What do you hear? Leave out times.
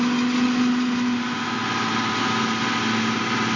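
John Deere 6850 self-propelled forage harvester chopping maize.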